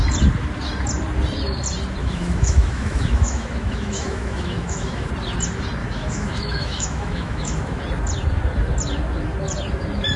Black Francolin Larnaca
The call of a black francolin is a sound I wanted to record for many years, and yesterday I was lucky to find one in a near enough range.
I was sitting at a restaurant, and I heard one calling in the near by trees.
Also some other birds can be heard domestic and wild, some wind sound, a bit of traffic and maybe some voices in the distance.
Recorded with an iphone xs and the application just press record.
birds, black-francolin